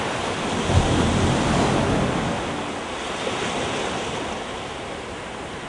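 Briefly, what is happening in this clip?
Sea surf breaking and washing up a sandy beach.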